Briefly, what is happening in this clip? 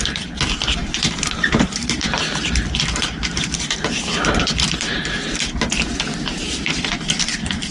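Allen key turning a small bolt at a bicycle frame's rack mount, making a scatter of light, irregular metal clicks and ticks.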